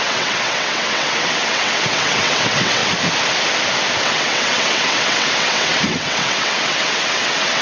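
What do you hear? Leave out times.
Heavy thunderstorm downpour with storm wind: a dense, steady roar of rain.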